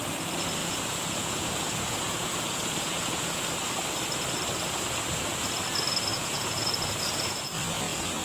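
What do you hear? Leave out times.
Insects trilling over a steady outdoor hiss: a high, unbroken tone.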